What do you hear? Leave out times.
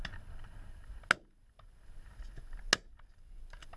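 Wind rumbling on a cased GoPro's microphone, with a dozen or so sharp cracks scattered through: shotguns fired at driven grouse, muffled by the camera housing, mixed with knocks from the gun being handled.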